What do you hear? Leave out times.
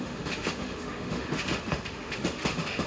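Wheels of steam excursion train cars rolling over the track, heard from the rear of the train: a steady rumble with dense, irregular clicks and knocks.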